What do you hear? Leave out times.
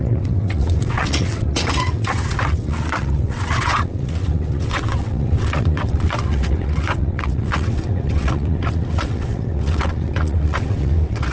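Small boat's engine idling with a steady low rumble, overlaid by frequent irregular scrapes, clicks and knocks of gear being handled close by.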